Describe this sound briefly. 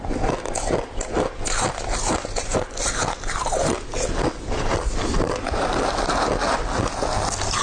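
Crushed freezer ice being bitten and chewed close to the microphone: a dense, unbroken run of crisp crunches.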